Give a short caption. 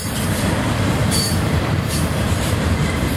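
Double-stack intermodal container train rolling past at close range: a loud, steady rumble of steel wheels on rail, with a thin wheel squeal and clacks at the rail joints.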